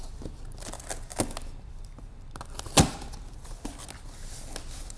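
A double-layer cardboard box being opened: a box cutter slicing its packing tape and the flaps being pulled open, with scattered scrapes and clicks and one sharp knock about three seconds in.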